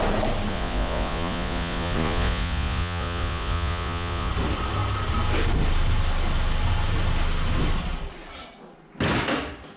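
Mitsubishi Outlander's 2-litre four-cylinder petrol engine running at low speed as the car pulls in and stops, then switched off about eight seconds in. A second later the driver's door opens with a single loud clunk.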